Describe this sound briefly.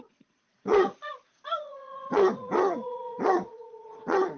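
Basset hound baying: long howls that slowly slide down in pitch, broken up by short sharp barks, in about six bouts with short pauses between them.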